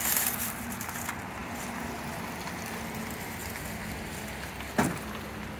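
A steady low mechanical hum, as of an engine or motor running, with one short sharp sound falling quickly in pitch about five seconds in.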